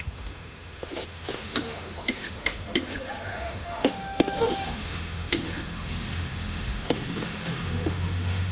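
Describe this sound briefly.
Beef sizzling in oil and sauce in a steel wok.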